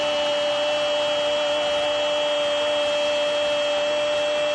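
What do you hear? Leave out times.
Television football commentator's long drawn-out goal cry, 'gooool', held on one steady pitch, over a cheering stadium crowd.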